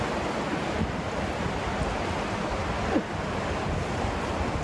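Steady rushing of a fast river, an even noise without breaks.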